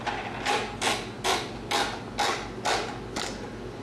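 Beretta 391 shotgun's forearm cap being screwed down by hand, a short rasping scrape with each twist, about seven twists roughly every half second.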